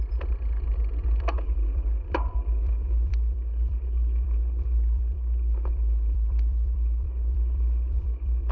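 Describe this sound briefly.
Steady low rumble of wind and road vibration on a GoPro riding on a moving bicycle.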